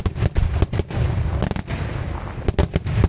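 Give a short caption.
Daylight aerial fireworks display: shells bursting in waves of sharp bangs.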